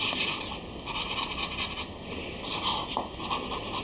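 Marker pen scratching on thin card in short strokes with brief pauses, drawing small circles. A small tap about three seconds in.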